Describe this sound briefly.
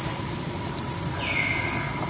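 Forest ambience: a steady high-pitched insect drone, crickets or similar.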